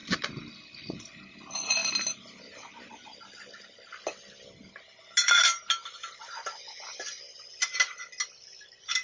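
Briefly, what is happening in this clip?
Irregular sharp metal clinks and knocks of steel hand tools, a lever bar and pipe, working against a truck tyre.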